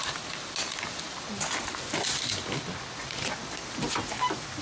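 Footsteps crunching on a gravel road: irregular sharp crunches and clicks, about one or two a second.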